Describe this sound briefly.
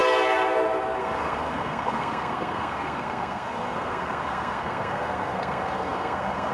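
Diesel locomotive approaching, growing louder.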